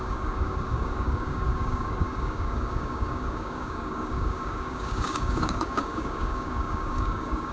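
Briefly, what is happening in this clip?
Steady low rumble of distant vehicle noise with a constant hum, picked up by a nest-cam microphone.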